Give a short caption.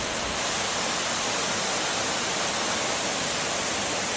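Waterfall pouring down a rock face.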